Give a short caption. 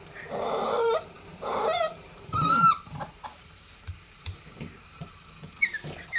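Puppy whimpering, distressed at being bathed.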